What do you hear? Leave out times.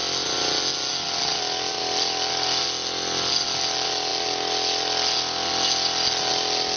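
Backpack two-stroke brush cutter running as its 40 cm metal blade cuts grass, the engine note wavering slightly as the blade sweeps.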